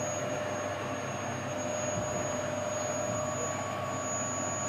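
Vacuum cleaner running steadily, a constant rushing noise with a thin high whine.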